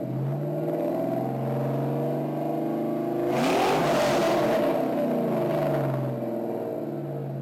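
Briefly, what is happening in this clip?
Ford Mustang GT's 4.6-litre V8 revved with the car standing still, through an exhaust with its catalytic converters cut out and 3½-inch tips.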